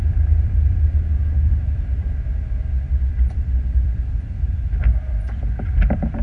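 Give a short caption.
Vehicle in a blizzard heard from inside the cab: a heavy, steady low rumble of engine, road and wind.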